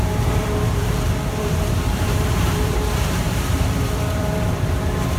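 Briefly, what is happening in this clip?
Grab dredger's machinery running with a steady low drone and whine, over a rushing noise of wet dredged mud pouring from the opened 200 cubic-metre grab bucket into a hopper barge.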